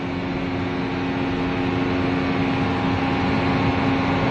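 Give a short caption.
Steel belt cooler and the plant machinery around it running: a steady mechanical drone of several held tones over an even hiss.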